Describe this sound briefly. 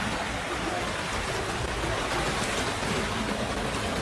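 Steady, even rush of water from a flash-flood torrent running through a street.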